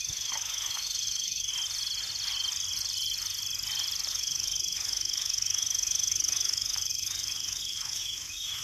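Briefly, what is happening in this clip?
Night chorus of crickets: steady high-pitched chirring.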